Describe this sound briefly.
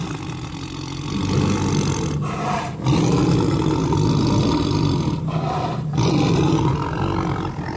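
Tiger roaring.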